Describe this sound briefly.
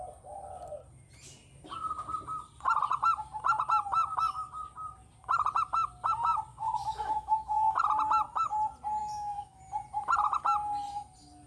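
Zebra dove (local perkutut) singing.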